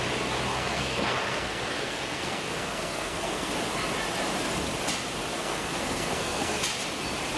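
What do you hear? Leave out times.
Steady rushing noise of a running vegetable packing line, with conveyors carrying bell peppers and spray bars washing them with water. A few sharp knocks break through.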